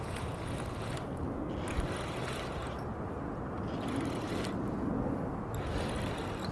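Steady wind rumble on the microphone, with a hiss that comes and goes and a single faint click a little over one and a half seconds in.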